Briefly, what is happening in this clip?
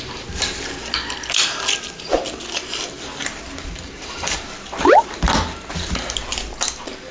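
Close-miked eating sounds: wet chewing of cheesy pizza with scattered sharp mouth clicks and smacks.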